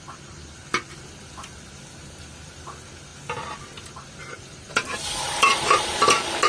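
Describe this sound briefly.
Metal ladle scraping and clinking against metal cooking vessels as cooked black bean dal is scooped into a pot of fried masala and stirred, with a sizzle as the wet beans meet the hot oil.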